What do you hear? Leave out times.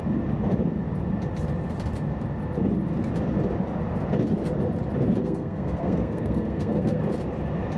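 Running noise inside the cabin of a JR Hokkaido 789 series electric limited express at speed: a steady rumble of wheels on rail with occasional sharp clicks and a faint steady high tone.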